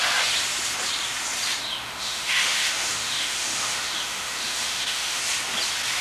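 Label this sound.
garden hose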